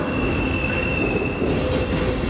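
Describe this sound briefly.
Amtrak passenger train cars rolling past at close range, rumbling.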